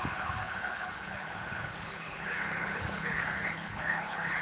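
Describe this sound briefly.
Birds calling outdoors.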